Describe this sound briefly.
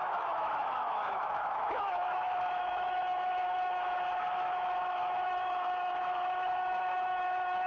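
Argentine radio football commentator's drawn-out goal cry.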